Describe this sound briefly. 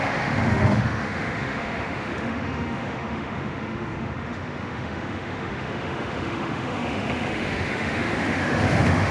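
Road traffic on a multi-lane city street.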